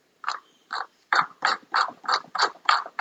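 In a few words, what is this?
taps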